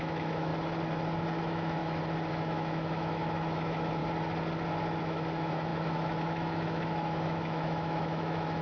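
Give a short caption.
John Deere 8260R tractor's six-cylinder diesel running at a steady engine speed under load while pulling a disc harrow through a cover crop, a constant even hum with no change in pitch.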